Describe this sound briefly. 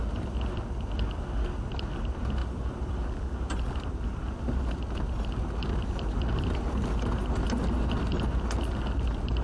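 Car on the move, heard from the dashcam: a steady low road and engine rumble with occasional light clicks and rattles.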